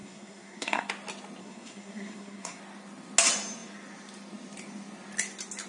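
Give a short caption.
Eggs tapped and cracked against the rim of a stainless steel bowl: a series of sharp taps and knocks.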